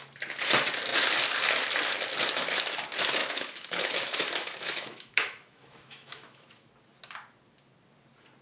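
Loud crinkling and crackling, as of something being crumpled or handled, lasting about five and a half seconds, then a few faint taps.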